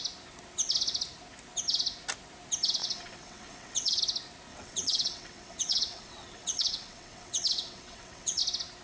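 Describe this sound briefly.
Male ultramarine flycatcher calling.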